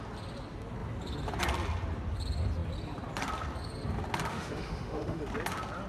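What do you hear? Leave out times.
A squash rally.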